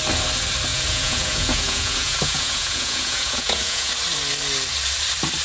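Mud crabs frying in hot oil in a wok, sizzling steadily, with a few light clicks.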